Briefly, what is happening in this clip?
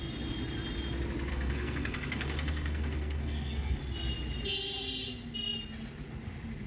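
Busy street traffic heard from inside a moving vehicle: a steady low engine and road rumble.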